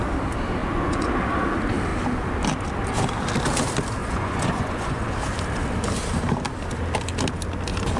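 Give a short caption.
Handling noise while fitting a car door panel: scattered small clicks and taps of the trim panel and screws, over a steady low background rumble.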